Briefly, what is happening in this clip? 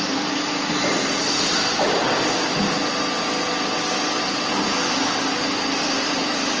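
COMAC CA-2006 plate bending roll running with no plate in it.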